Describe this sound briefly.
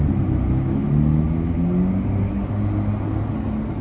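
Intercity coach's diesel engine pulling away under load.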